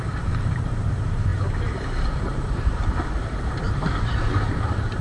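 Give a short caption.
Steady low rumble of wind and water around a fishing boat at sea.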